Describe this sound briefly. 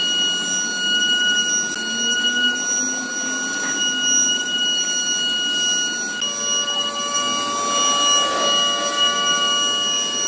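CNC router spindle and drive giving a steady high-pitched electrical whine, a constant tone with its overtones.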